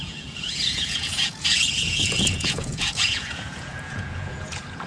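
Fishing reel being cranked during a crankbait retrieve, a whirring that rises and falls in pitch with the cranking and stops about three and a half seconds in, with a few light clicks.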